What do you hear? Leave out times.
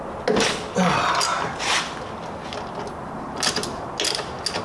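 Hand tools on a car's strut-tower bolts: a knock and some metal handling noise.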